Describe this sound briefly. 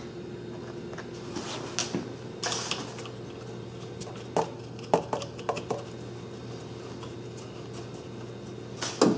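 Hand work on metal fasteners: scattered clicks, taps and short scrapes of bolts, nuts and a hand tool as the engine mount bracket is bolted down.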